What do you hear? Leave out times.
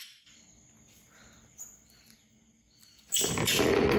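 Baby macaque screaming.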